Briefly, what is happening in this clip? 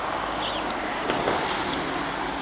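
Small birds chirping in short, high calls over a steady outdoor hiss, with a few sharp clicks.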